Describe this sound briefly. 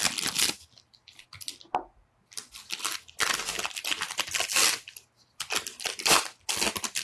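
Plastic snack wrappers crinkling and being torn open by gloved hands, in three long stretches of rustling with short pauses between them.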